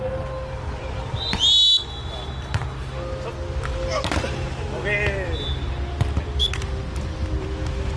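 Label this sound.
whistle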